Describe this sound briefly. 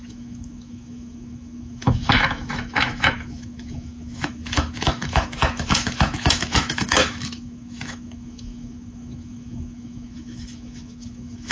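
A tarot deck being shuffled by hand, in spells of quick crisp card clicks and flicks.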